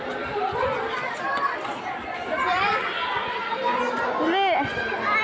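Many children's voices chattering and calling out at once, with a single high rising-and-falling shout a little past four seconds in.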